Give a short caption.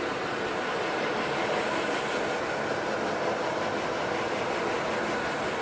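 Handheld hair dryer blowing steadily.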